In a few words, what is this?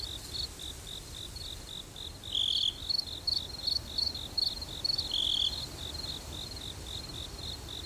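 cricket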